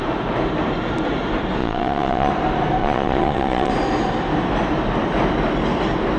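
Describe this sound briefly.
R160 subway train pulling out of an underground station: the traction motors whine, rising steadily in pitch as it accelerates, over wheel and rail rumble that grows steadily louder.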